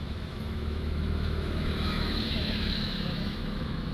Guangming Rd., Magong City - in the Street
in the Street, Traffic Sound, The crowd, In front of the temple